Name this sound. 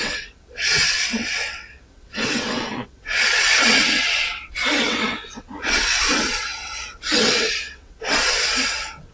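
breathing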